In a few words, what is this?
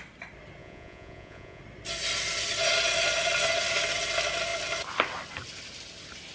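frying pan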